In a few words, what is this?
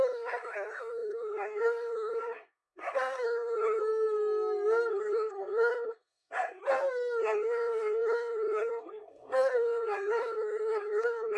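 dog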